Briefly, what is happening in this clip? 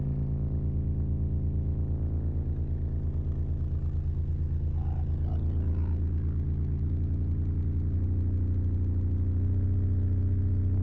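Car audio system with seven subwoofers (a Skar 18-inch, two Toro 15s and four Toro 12s) heard from inside the car, playing loud, steady low bass test tones.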